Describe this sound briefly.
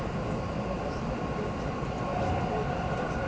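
Keihan Main Line electric train running at speed, heard from inside the passenger car: a steady rumble of wheels on rail and running noise, with a faint steady whine over it.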